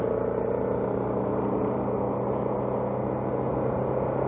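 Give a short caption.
Suzuki DR650's single-cylinder engine running as the motorcycle rides on a dirt road.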